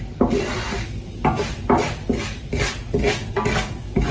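Kitchen handling sounds: a run of short knocks and clinks of dishes and utensils, about two or three a second, with some rubbing and scraping between them.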